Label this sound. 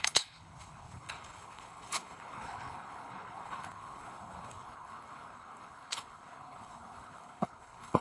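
air rifle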